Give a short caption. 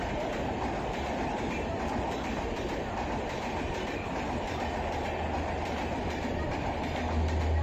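A passenger train passing through the station without stopping sounds its horn in two long blasts.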